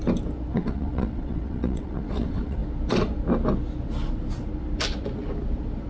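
Plastic LEGO pieces clicking and tapping as a branch piece is handled and pressed onto a small brick build: a handful of sharp clicks, the loudest about three seconds in.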